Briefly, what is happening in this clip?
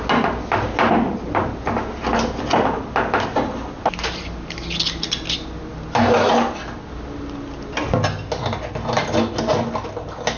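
Irregular metallic clicks, scrapes and knocks of a screwdriver and screws as a machined aluminum fresh-air vent is screwed onto an aluminum instrument panel.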